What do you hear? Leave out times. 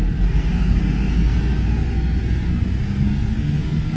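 Loud, steady low rumble of road traffic, with engine notes drifting up and down in pitch.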